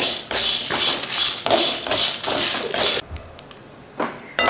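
A spatula stirring and scraping whole dry spices and dried red chillies around a pan as they dry-roast, a dry rattling scrape that eases off about three seconds in. A knock and more scraping come near the end.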